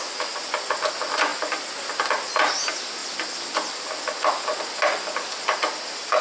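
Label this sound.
insects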